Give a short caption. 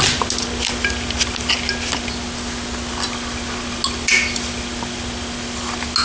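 Carving knife cutting into a wooden carving.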